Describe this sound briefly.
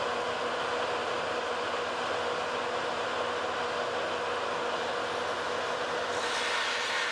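Heavy construction equipment running steadily.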